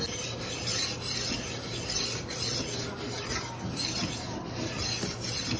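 Rolling knife sharpener's fine-grit disc rasping along the edge of a steel kitchen knife held at a fixed angle, rolled back and forth in quick strokes: honing the blade. A steady grinding hiss, broken by brief dips about twice a second as the stroke changes direction.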